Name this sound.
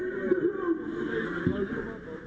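PA announcer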